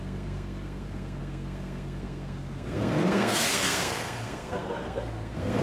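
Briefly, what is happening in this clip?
BMW 640i's turbocharged N55 straight-six idling.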